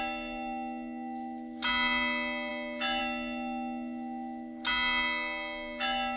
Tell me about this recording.
Standing on the cementery at the LEglise Sainte-Croix church. The sound of the 6pm bells on a warm and mellow windy summer evening. Lieler, Kirche, Glocken, Auf einem Friedhof bei der Kirche Hl.-Kreuz. Das Geräusch der 6-Uhr-Glocken an einem warmen und milden Sommerabend. Lieler, église, cloches, Dans le cimetière de l’église Sainte-Croix. Le carillon de 18h00, un doux soir d’été chaud mais venteux. Project - Klangraum Our - topographic field recordings, sound objects and social ambiences